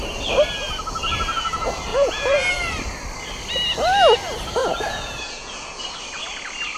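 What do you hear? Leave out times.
Giant panda chirping and squeaking: many short calls that rise and fall in pitch, often overlapping.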